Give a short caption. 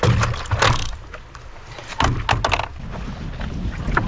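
Stand-up paddleboard being paddled across a lake.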